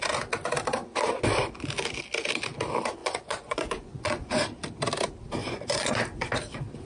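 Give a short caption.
Irregular crisp snipping, scratching and rustling, many short strokes close together, as of something being cut or handled by hand.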